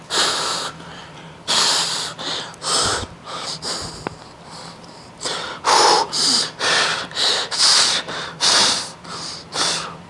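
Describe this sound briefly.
A man breathing hard and forcefully through a set of barbell preacher curls.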